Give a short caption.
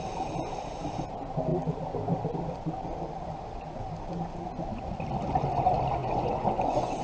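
Scuba diver breathing through a regulator underwater.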